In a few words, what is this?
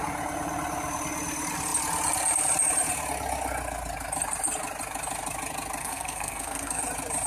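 tractor engine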